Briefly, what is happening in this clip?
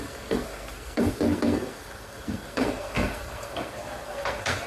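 A spatula knocking and scraping against a nonstick cooking pot while stirring a thick okra and meat curry.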